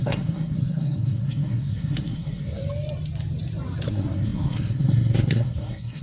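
Tabby cat chewing and crunching food off the concrete, with a few sharp clicks, over a steady low hum.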